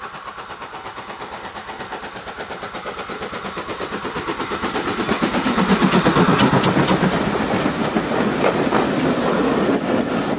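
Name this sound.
steam train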